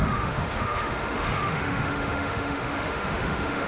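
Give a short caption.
Jet airliner landing, a Japan Airlines Boeing 787, its engines giving a steady whine and rumble.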